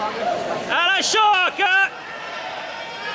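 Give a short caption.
Loud, high-pitched shouts without words.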